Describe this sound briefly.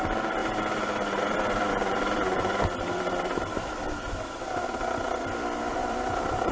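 Yamaha TZR 50's two-stroke single-cylinder engine running as the bike rides a rough dirt track.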